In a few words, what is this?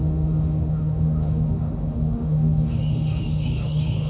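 bird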